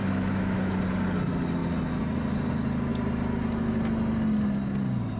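Off-road 4x4's engine heard from inside the cabin while driving over sand, a steady drone whose note steps up a little about a second in and falls away near the end.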